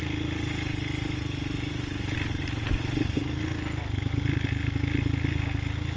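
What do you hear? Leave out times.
Honda ATV's single-cylinder four-stroke engine running at low trail speed.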